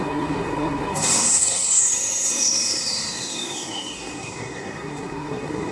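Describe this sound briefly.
Transperth A-series electric multiple-unit trains running through the station, with a steady rumble of wheels on rail and whining tones that glide up and down in pitch.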